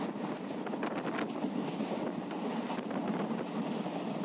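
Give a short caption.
Passenger train running at speed, heard from an open carriage window: a steady rumble of wheels on the rails with occasional sharp clacks over rail joints.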